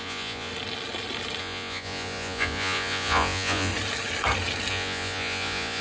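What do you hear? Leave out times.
Red chile sauce poured into hot fat with browned meat and potatoes in an earthenware pot, sizzling steadily as it fries.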